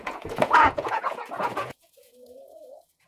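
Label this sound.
chicken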